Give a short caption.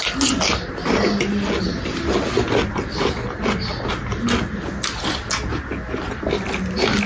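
Close-miked chewing and eating by hand: wet mouth clicks and smacks with some crunching, in an irregular run of short sounds.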